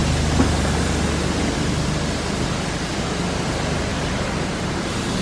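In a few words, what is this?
noise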